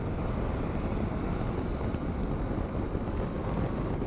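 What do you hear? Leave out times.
Wind buffeting a handlebar-mounted action-camera microphone as a Bajaj Dominar motorcycle picks up speed on an open road, its engine running beneath the wind noise.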